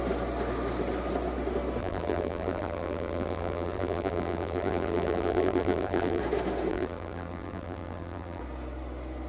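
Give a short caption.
Tractor engine running steadily under a steady whine.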